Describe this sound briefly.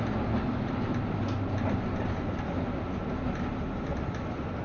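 Cabin noise inside a Mercedes-Benz Citaro K C2 city bus under way: the engine is running, with road and rattle noise.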